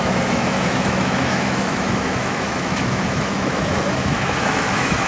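Steady road traffic: cars and vans driving past on a busy multi-lane road, an even mix of engine and tyre noise.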